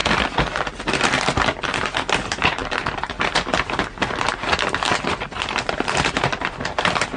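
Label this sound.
plastic bag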